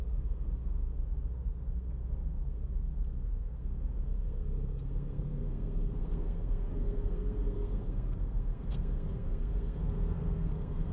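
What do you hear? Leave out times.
Kia Optima SW's 1.7 CRDi four-cylinder turbodiesel heard from inside the cabin while driving: a steady low rumble of engine and road noise.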